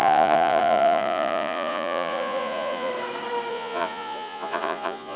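Traction motor whine of an equipment-updated E231 series motor car, several tones gliding steadily down as the train slows on the approach to a station. Sharp clicks from the running gear come in near the end.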